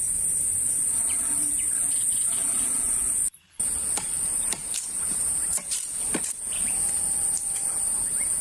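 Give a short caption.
Steady, high-pitched drone of forest insects.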